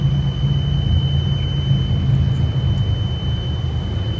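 Mercury 50 hp outboard's warning buzzer sounding one steady, high-pitched tone, switched on by a diagnostic-tool buzzer activation test. A low steady rumble runs underneath.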